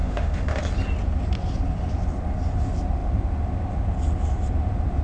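Steady low hum with soft paper rustles and a few light clicks as the pages of a large printed book are turned.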